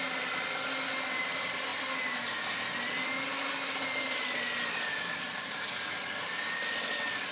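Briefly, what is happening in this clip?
Electric hand mixer beating egg yolks and sugar, its motor whining steadily with the pitch wavering as the wire beaters work through the thick mixture.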